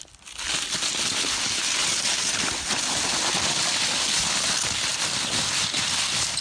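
A sled sliding down a crusted, icy snow slope: a crunchy scraping hiss that builds up about half a second in and fades out near the end.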